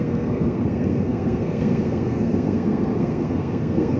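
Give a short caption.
Running noise heard inside a TRA EMU800 electric commuter train at speed: a steady low rumble of wheels on rail.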